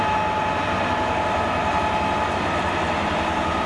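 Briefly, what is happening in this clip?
EWS Class 66 diesel-electric freight locomotive passing with a long train of covered wagons, its engine running and the wagons rolling over the rails in a steady noise with a few held tones.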